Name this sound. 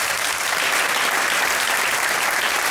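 applause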